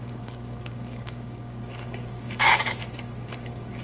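A person chewing a mouthful of food quietly, with small clicks of a plastic fork against a styrofoam takeout container. There is one short louder hiss about two and a half seconds in, over a steady low hum.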